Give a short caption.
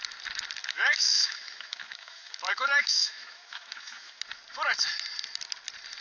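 Bicycle rolling fast over a dirt forest path, its tyres crackling over grit and leaves and the frame rattling.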